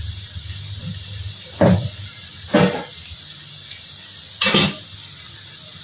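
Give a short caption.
Onion-tomato masala sizzling in hot oil in an aluminium kadai, stirred with a wooden spatula that scrapes and knocks against the pan several times.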